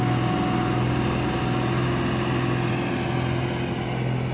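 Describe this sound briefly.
Massey Ferguson 1736 tractor's three-cylinder diesel engine running steadily under load, driving a two-stage shaft-driven snow blower that is cutting and throwing snow. It grows a little louder as the tractor passes close.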